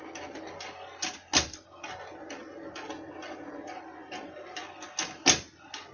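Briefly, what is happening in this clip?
Mechanical rolling-ball timer running.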